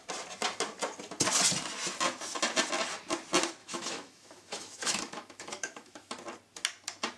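Close handling noise from a quadcopter's plastic frame and landing-gear legs: irregular clicks, taps and light knocks as rubber O-rings and cables are worked into place, with a stretch of rubbing about one and a half seconds in.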